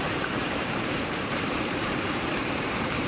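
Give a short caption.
Steady rush of muddy river water churning into white foam as it pours below a small dam, seething like water at the boil.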